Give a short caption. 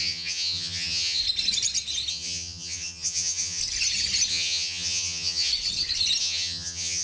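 Many lovebirds chattering and chirping together without pause, a dense high-pitched twittering.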